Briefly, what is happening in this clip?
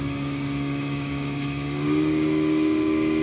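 Johnson outboard motor running steadily while towing a waterskier.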